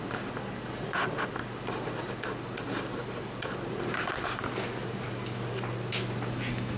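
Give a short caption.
Scattered light clicks, taps and scratches at irregular moments, a dozen or so, from a long-haired cat moving about on a windowsill and brushing against a curtain.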